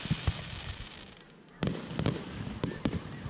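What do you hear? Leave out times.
Aerial firework shells bursting.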